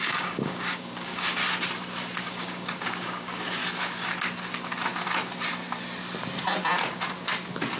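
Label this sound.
paper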